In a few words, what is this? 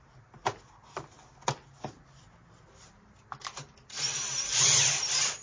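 power drill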